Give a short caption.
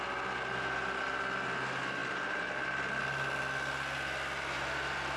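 Cat skid-steer loader's diesel engine running as the machine drives under load, with a steady higher whine over the engine note.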